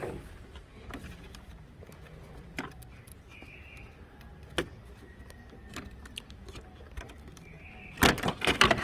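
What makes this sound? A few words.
hand tools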